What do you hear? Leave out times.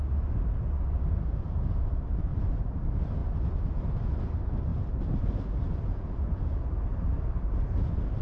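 Steady low rumble of wind buffeting a car-mounted camera's microphone, mixed with tyre and road noise from the car driving along.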